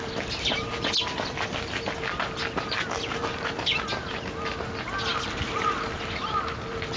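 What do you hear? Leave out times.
Fledgling Eurasian tree sparrows giving many short, sharp chirps in quick succession, the calls of young birds begging to be fed.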